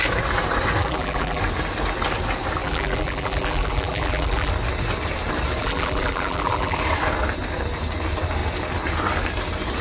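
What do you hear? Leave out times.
Chicken-and-onion empanada filling simmering in its broth in a pot: a steady bubbling hiss.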